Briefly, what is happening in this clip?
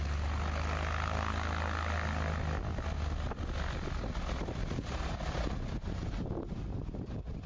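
Single-engine propeller plane, a 1997 Maule, running at low taxi power on the grass.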